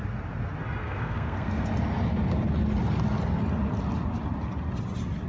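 Steady low outdoor rumble, swelling for a couple of seconds about one and a half seconds in, with a single sharp knock near the end.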